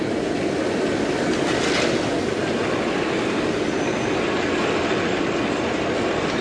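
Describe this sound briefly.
Textile mill spinning machines running: a steady, loud mechanical clatter, with an occasional sharper clack.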